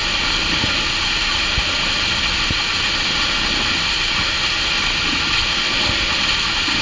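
Steady even hiss of recording noise, with a few faint soft ticks.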